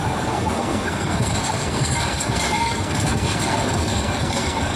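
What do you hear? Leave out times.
Articulated electric tram rolling through a curved street-track junction: a steady rumble of wheels on the rails, broken by sharp clacks as the wheels cross the switches and crossings.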